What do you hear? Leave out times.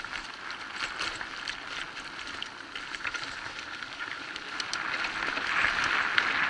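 Electric bike rolling over a dirt forest trail.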